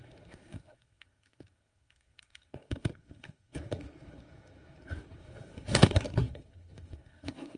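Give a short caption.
K'Nex plastic robots pushed by hand across cardboard and knocked together: repeated plastic clacks, thuds and scraping, with several louder bangs as the bots collide.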